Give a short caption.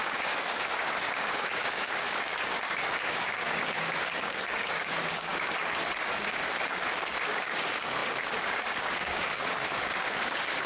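Concert audience applauding. A moment of quiet.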